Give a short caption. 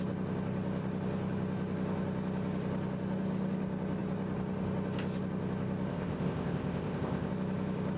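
A fishing boat's engine runs steadily under way, a low hum with water rushing past the hull.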